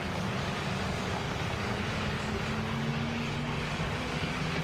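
A New York City transit bus's engine running with a steady low drone as the bus drives past, over general street traffic noise.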